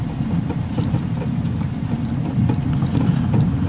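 A car driving along a paved road, heard from inside the cabin: a steady low rumble of engine and tyre noise.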